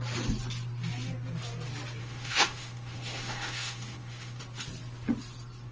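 Hands rummaging through a fabric bag: cloth rustling and contents shifting, with a sharp click about two and a half seconds in and a couple of lighter ticks later. A steady low hum runs underneath.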